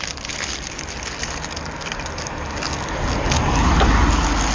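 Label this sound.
indicator lens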